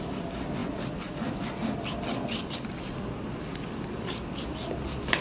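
Large kitchen knife sawing through raw beef on a plastic cutting board: a run of quick back-and-forth slicing strokes, with a single sharp click near the end.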